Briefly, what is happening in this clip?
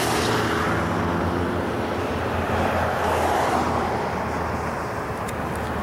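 Road traffic passing close by on a bridge roadway: a steady wash of car engine and tyre noise that swells and eases as vehicles go past.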